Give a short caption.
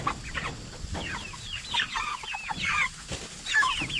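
A flock of Cornish Cross broiler chickens clucking, with many short calls overlapping all the way through.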